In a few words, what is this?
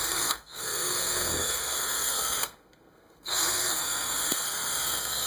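power drill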